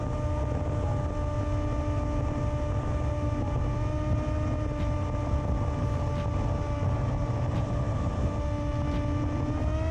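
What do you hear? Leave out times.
Onboard sound of an FPV flying wing's electric motor and propeller: a whine that climbs quickly in pitch as the throttle comes up at launch.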